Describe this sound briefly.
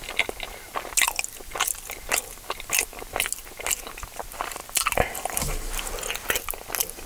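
Chewing a mouthful of soft bread-and-braunschweiger sandwich, with irregular wet mouth clicks.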